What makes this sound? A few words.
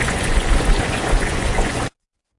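boiling sound effect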